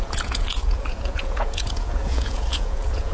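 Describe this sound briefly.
Close-miked eating: a person bites and chews a soft egg-and-bread roll, with many sharp irregular mouth clicks and smacks over a steady low hum.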